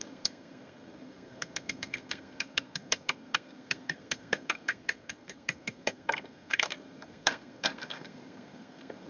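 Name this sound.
bamboo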